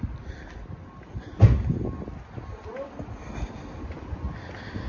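Footsteps on a concrete driveway, faint, with one sharper thump about one and a half seconds in.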